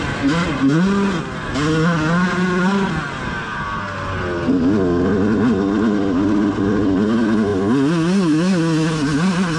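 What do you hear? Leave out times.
Dirt bike engine revving up and down hard as the bike is ridden along a trail, its pitch climbing and dropping over and over with the throttle and gear changes.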